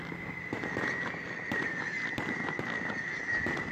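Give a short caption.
Fireworks going off in rapid succession: a string of bangs and crackles from aerial shells bursting.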